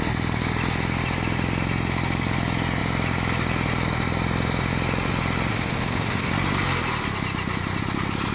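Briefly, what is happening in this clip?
Small engine of a Rotax-powered walk-behind mower running steadily under load while cutting through tall grass, with a high, shrill layer over the engine note.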